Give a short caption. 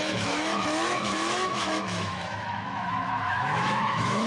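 A drift car's engine revving over and over in rising pulls while its rear tyres squeal and skid continuously through a slide. The squeal wavers in pitch.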